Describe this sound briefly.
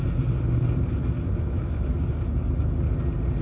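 Jet airliner cabin noise while taxiing: a steady low rumble from the engines at taxi power and the aircraft rolling along the taxiway.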